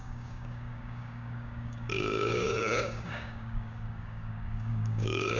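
Two short, breathy vocal sounds from a man, each about a second long, about one and a half and four and a half seconds in, over a low steady hum.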